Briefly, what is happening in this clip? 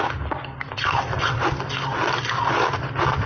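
Crunchy ice chunks coated in matcha tea and milk powder being bitten and chewed close to a lapel microphone.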